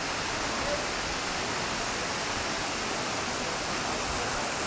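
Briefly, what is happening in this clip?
Kurşunlu Waterfall pouring steadily into its pool: a constant rushing of falling water.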